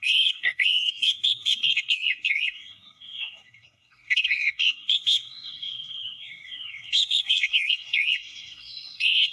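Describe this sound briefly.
Oriental magpie-robin (kacer) singing.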